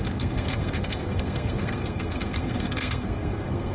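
Typing on a computer keyboard: a quick run of key clicks for about two seconds, a pause, then a louder cluster of clicks near the end as a message reply is typed and sent. A low steady hum runs underneath.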